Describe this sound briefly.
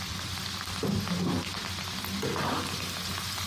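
Soaked chana dal deep-frying in hot oil: a steady bubbling sizzle. A slotted steel spoon stirring the dal gives a few short knocks and scrapes against the pan.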